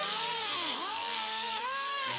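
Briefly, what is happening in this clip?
Die grinder grinding the rivet heads off a motorcycle brake pedal tip, its high whine dipping in pitch again and again as the disc bears down on the metal and recovering as it eases off.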